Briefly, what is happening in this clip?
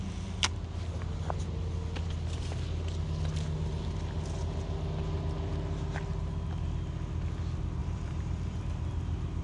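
Steady low rumble.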